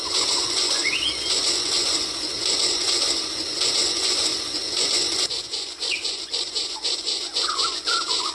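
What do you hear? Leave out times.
Battery-powered toy train locomotive running along plastic track, pulling tanker cars with a fast, even rhythmic clicking clatter from its motor and wheels; a few birds chirp briefly.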